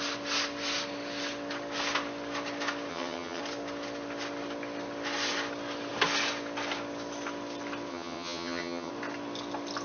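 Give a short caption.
A pot of water at a full boil with spaghetti in it, bubbling, over a steady hum.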